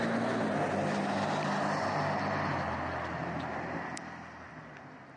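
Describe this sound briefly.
A motor vehicle passing on a wet street.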